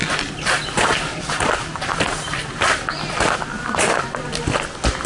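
Footsteps on a gravel path and stone steps: an irregular series of short steps, about two or three a second.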